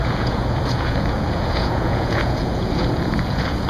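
Steady outdoor background noise, low and even, with wind on the microphone.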